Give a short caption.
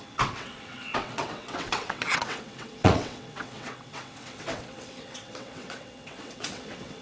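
Hands handling and picking at a taped cardboard shipping box: scattered scrapes, taps and knocks on the cardboard.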